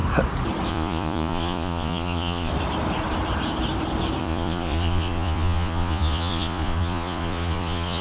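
Insects chirping steadily in the background, over a low rumble of wind on the microphone.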